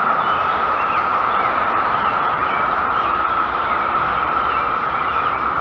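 Chorus of 17-year periodical cicadas: a steady, unbroken drone, with short faint bird chirps scattered over it.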